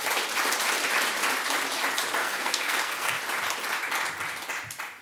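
Audience applauding steadily, then dying away about five seconds in.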